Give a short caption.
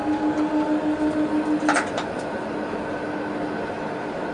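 Tatra T6A5 tram under way, heard from the driver's cab: a steady electric whine with pulsing loudness and a faint rising tone as it gathers speed.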